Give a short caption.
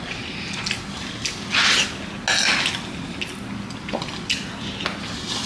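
An eating utensil clinking and scraping against a dish during a meal.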